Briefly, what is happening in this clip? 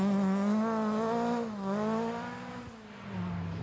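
Tuned Volvo rally car engine revving hard at full throttle.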